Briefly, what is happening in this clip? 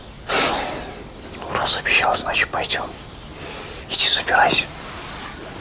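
Whispered speech: several short hushed phrases with pauses between them.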